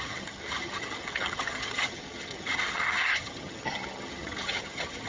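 Dry, spiky weeds being pulled from hard, dry ground by a gloved hand: a crackling rustle of small clicks and snaps, with one louder rip about three seconds in.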